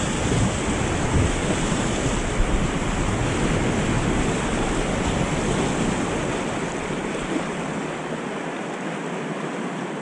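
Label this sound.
river rapids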